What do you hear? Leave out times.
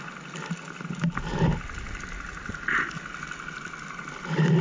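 Muffled underwater sound: the faint, steady whine of a distant boat motor drifting slowly in pitch.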